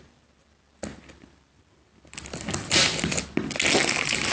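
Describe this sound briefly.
Plastic wrapping on a smartphone box crinkling and tearing as it is pulled open.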